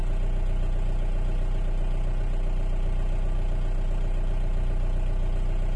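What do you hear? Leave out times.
A vehicle's engine idling steadily with a low hum, heard from inside the cabin.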